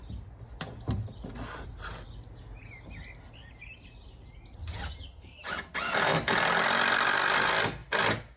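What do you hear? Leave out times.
Cordless drill driving screws into timber posts.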